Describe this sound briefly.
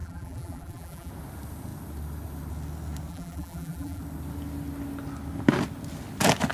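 Aluminium camping-pot lid lifted off.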